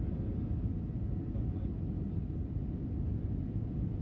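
Airliner cabin noise: a steady low rumble of the engines and wheels as the plane rolls along the tarmac, heard from inside the cabin.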